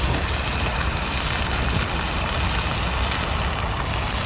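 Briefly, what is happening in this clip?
Twig fire crackling in a small folding wood-burning stove, with a pan hissing and sizzling on top.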